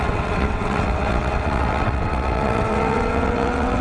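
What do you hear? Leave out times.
Yamaha WR250R supermoto's 250 cc single-cylinder engine running hard at high revs, heard onboard over wind rush.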